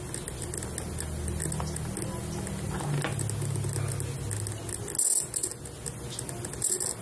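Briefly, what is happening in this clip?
Fingertips tapping a smartphone touchscreen: scattered light clicks over a steady hiss.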